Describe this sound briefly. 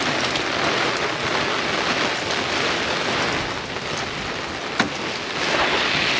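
Heavy rain falling steadily, with drops striking an open umbrella held overhead.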